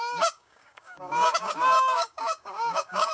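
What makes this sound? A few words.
goose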